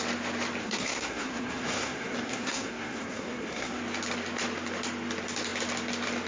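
Plastic bag of shredded cheese crinkling as it is shaken out over a tortilla, an irregular run of small crackles and clicks with a few louder crinkles. A faint steady hum runs underneath.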